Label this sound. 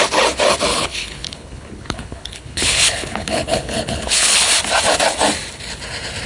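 pencil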